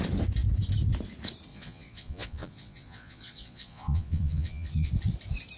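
Wind buffeting the microphone in gusts: irregular low rumbling through about the first second, and again from about four seconds in, with scattered light crackles between.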